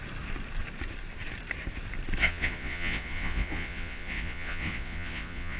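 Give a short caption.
Mountain bike rolling down a dirt and gravel trail: tyres crunching over the ground, with scattered clicks and rattles from the bike and a steady wind rumble on the bike-mounted microphone.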